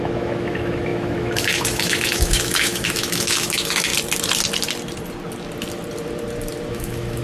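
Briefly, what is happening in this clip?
Outdoor shower running briefly.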